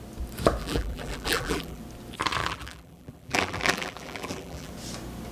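Kitchen knife knocking on a wooden cutting board as raw chicken breast is diced, a few strokes about a second apart. About three and a half seconds in, a quick clatter of frozen mixed vegetables tipped onto the board.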